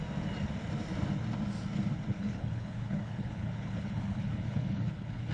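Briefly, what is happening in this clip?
Diesel engine of a 42-horsepower LS compact loader tractor running steadily as it moves through snow.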